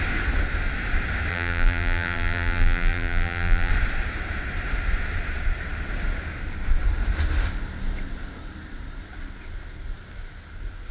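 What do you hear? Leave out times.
Wind rushing over a GoPro action camera with steady scraping over packed snow during a fast run down a groomed ski slope.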